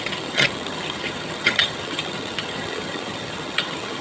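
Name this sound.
winch parts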